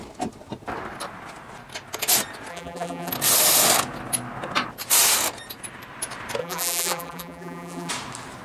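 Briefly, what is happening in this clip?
A truck wheel and tyre thump onto the hub.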